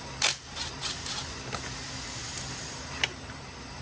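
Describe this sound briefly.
Steady low workshop drone, with a few sharp clicks and knocks from parts and tools being handled while a car battery's hold-down bracket and cover are taken off.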